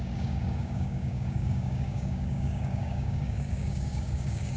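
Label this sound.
tank engine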